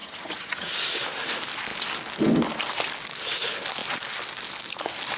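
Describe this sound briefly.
Disposable plastic glove crinkling and rustling as a gloved hand squishes and mixes spicy gopchang and rice in a disposable plastic bowl, with many small crackles throughout.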